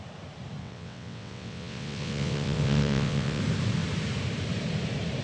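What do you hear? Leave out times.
Sea waves breaking over a pebble beach.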